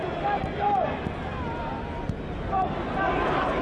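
Football stadium crowd ambience heard through the TV broadcast: a steady murmur with a few faint distant shouts and calls.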